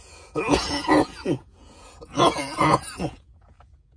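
A man coughing hard in two bouts of about a second each, harsh and throaty, the kind of coughing that follows a hit of smoke.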